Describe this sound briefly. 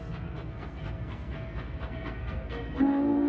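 Norfolk & Western 611's steam whistle sounding the grade-crossing signal, long, long, short, long, as the 4-8-4 steam locomotive approaches the crossing. Its chord is held steady on each blast.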